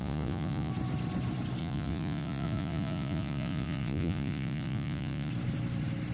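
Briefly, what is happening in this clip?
Homemade coaxial helicopter's engine running steadily at low revs with the rotors turning, a rapid even pulsing and a faint whine that slowly falls in pitch.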